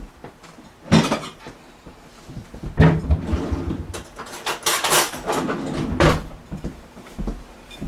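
Kitchen knocks and clatter of dishes as a plate is fetched and handled: a few separate clunks, the loudest about three seconds in and just after six seconds, with a short rattle in between.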